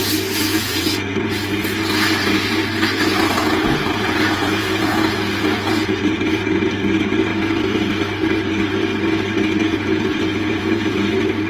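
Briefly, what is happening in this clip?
Electric wood lathe running with a steady hum while sandpaper rubs against the spinning wooden spindle.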